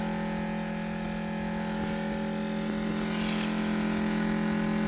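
The Fimco sprayer's Hiflow 4.5 GPM 12-volt diaphragm pump runs with a steady hum while pumping water out through the switched-on boomless nozzles. There is a small click about three seconds in.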